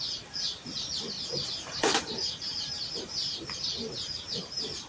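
Birds chirping in a fast, steady run of high chirps. One sharp crack about two seconds in: a peanut shell being split open by hand.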